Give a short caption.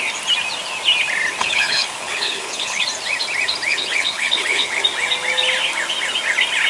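Many songbirds singing at once, with dense overlapping chirps and trills, and a wild turkey gobbler gobbling among them.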